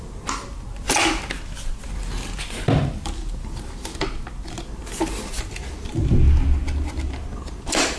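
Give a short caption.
Plastic clicks, knocks and rattles from handling the Xiaomi G11 stick vacuum's dust bin while it is emptied and taken apart: bin lid, cyclone and filter being unlatched and pulled out. Irregular sharp clicks, with a couple of dull thumps.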